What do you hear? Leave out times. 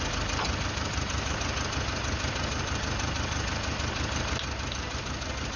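Four-cylinder petrol engine idling with a misfire, running on only three cylinders. The dead cylinder is one the mechanic suspects has a damaged ignition coil or wiring. A few sharp clicks come from a screwdriver working a coil loose.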